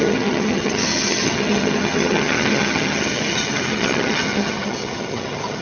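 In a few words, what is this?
train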